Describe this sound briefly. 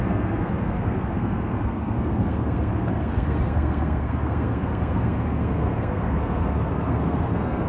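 A fishing boat's motor running steadily, a low hum under an even wash of noise, as the boat trolls with lines out.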